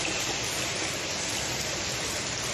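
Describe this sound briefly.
Water running and trickling steadily over the tiered marble basins of an ablution fountain, with a steady low hum underneath.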